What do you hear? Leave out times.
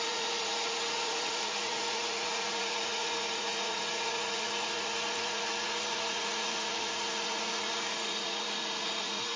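Router spindle of an Oliver 1013 CNC machine running at full speed while its bit mills a 3 mm deep slot in PVC lumber.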